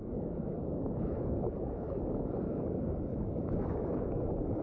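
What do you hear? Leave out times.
Breaking waves and foaming whitewater washing around, heard right at the water's surface: a steady loud rush of surf with spray hiss.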